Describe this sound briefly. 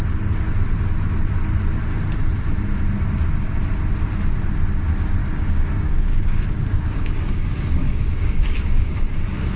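Scania OmniLink CK270UB city bus running along the road, heard from inside the passenger cabin: a steady diesel engine and drive rumble.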